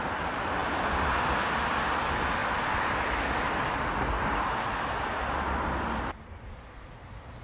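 Steady rushing running noise of a moving vehicle with a low rumble underneath, cutting off abruptly near the end.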